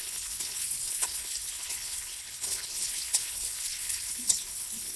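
Pork and potato pieces sizzling steadily as they dry-fry in a steel wok. Now and then there is a sharp click from the metal spoon stirring against the pan.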